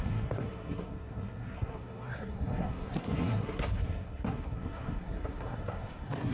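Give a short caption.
Fireworks display.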